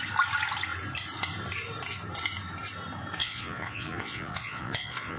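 Thin chili sauce poured from a bowl into a frying pan, then a metal spoon scraping the bowl out over the pan in a run of quick clicks and scrapes against the bowl.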